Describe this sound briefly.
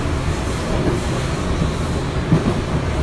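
Tobu 9050 series EMU with Toyo GTO-VVVF traction running between stations, heard from on board: a steady rumble, with wheels clicking over rail joints a few times.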